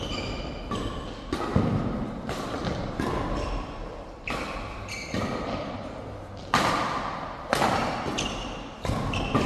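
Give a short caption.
Badminton rally.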